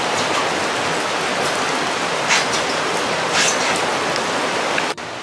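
Heavy rain on the workshop roof, a steady hiss with a few sharper drip-like ticks. Near the end it drops suddenly to a quieter hiss.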